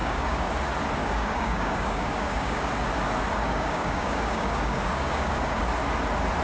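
Steady, even wash of distant road traffic with a low rumble underneath.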